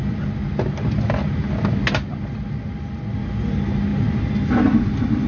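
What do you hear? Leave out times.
Jet airliner cabin while taxiing: steady low rumble of the engines with a faint steady whine. A few sharp clicks sound over it.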